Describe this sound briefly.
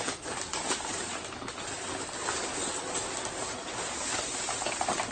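Newspaper and shredded paper packing rustling and crinkling as hands dig through a cardboard box and pull out a wrapped bundle, with many small irregular crackles.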